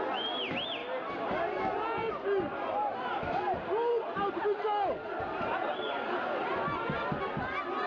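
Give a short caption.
Large crowd of men shouting and yelling at once, many voices overlapping in a dense, loud din with a few shrill cries above it.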